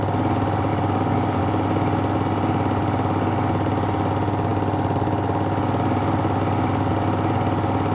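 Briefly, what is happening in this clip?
Film projector running steadily: a constant motor hum and mechanism drone that does not change.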